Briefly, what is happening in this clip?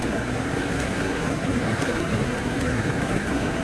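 Volvo B8RLE bus's rear-mounted six-cylinder diesel engine running, heard from inside the cabin as a steady rumble and noise with a faint high whine and occasional light rattles.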